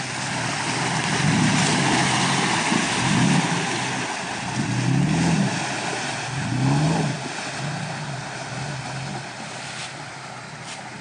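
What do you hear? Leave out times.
Ford Ranger pickup driving through a deep mud hole, its engine revving up and down several times with water and mud splashing.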